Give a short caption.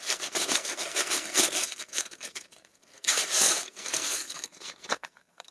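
Rustling and crinkling of packaging being handled: a paper booklet and a webcam lifted out of its foam box insert. The rustle comes in two long stretches.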